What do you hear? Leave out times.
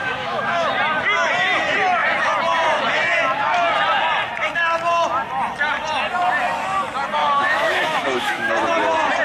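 Several people shouting and talking over each other at once, players and coaches arguing across a sports field with no one voice standing out.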